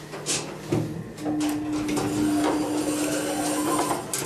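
KONE traction elevator's automatic car doors opening at the landing: a knock and clicks from the door mechanism, then the door operator's steady hum for about three seconds while the doors slide open.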